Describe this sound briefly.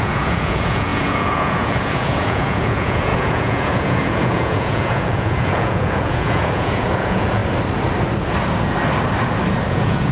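Boeing 767-300's twin jet engines at takeoff power during the takeoff roll: a loud, steady roar.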